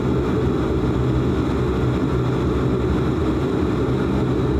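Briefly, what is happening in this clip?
Cabin noise of a DHC-8 Q400 turboprop airliner taxiing: its Pratt & Whitney Canada PW150A engines and six-blade propellers at taxi power make a steady drone with a low hum of several steady tones, heard inside the cabin.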